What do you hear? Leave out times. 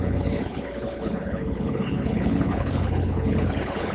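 Harbour ferry Halifax III's engines running with a steady low drone and a hum.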